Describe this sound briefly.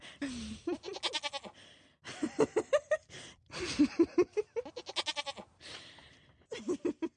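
Young goats bleating repeatedly.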